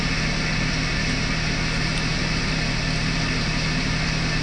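Steady machine hum: a low drone under an even hiss, with no change in level.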